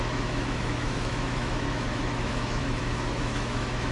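A steady machine hum with an even hiss, unchanging throughout.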